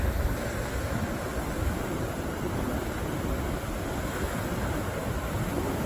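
Ocean surf breaking and washing in a steady rush, with the low rumble of wind on the microphone.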